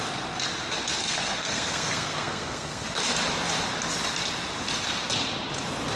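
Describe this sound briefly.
Ice hockey play in a rink: a steady scrape of skates on the ice, broken by a few sharp clacks of sticks and puck.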